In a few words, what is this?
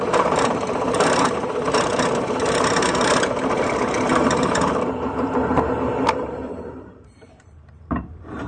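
drill press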